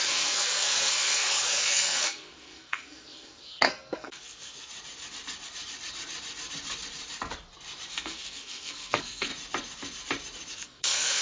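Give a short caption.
Aerosol brake cleaner hissing out of a spray can in six bursts.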